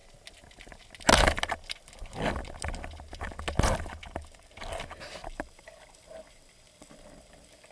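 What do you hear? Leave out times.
Underwater sound picked up through an action camera's waterproof housing mounted on a speargun.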